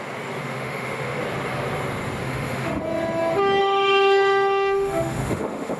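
Approaching train running through, its rumble growing louder, as the driver sounds a two-tone horn about two and a half seconds in: a short low note, a longer higher note, then a brief low note again.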